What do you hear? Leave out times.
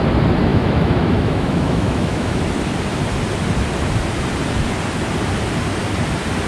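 Steady rushing of falling water from a waterfall.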